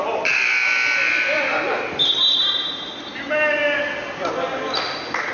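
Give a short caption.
A basketball bouncing and dribbling on a hardwood gym floor during live play, with players' and spectators' voices echoing through the large gym.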